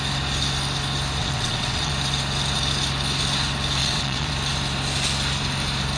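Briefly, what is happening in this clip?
Haulotte H21TX boom lift's diesel engine running at a steady speed with a constant low hum, powering the hydraulics as the telescopic boom raises the basket.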